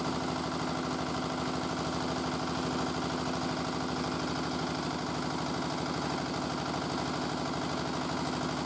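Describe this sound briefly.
Petter AVA1 single-cylinder air-cooled diesel engine running steadily at constant speed, belt-driving a Dale Panther 3 kW generator.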